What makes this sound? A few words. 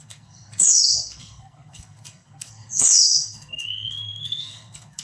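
white-eye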